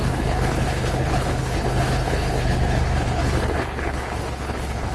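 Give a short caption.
Yamaha Ténéré 700's parallel-twin engine running as the motorcycle is ridden along a road.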